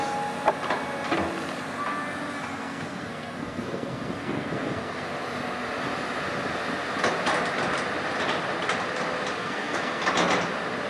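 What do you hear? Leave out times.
CAT 320D hydraulic excavator working: the diesel engine runs under load with a steady hum from the hydraulics, and a few sharp metallic clanks from the bucket and boom as it digs and dumps soil.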